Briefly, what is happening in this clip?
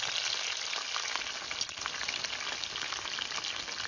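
Food frying in oil in a pan.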